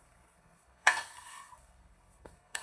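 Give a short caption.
Metal slotted spatula scraping and knocking against a frying pan as sautéed carrots are scraped out into a mixing bowl: a dozen or so irregular sharp clinks and scrapes.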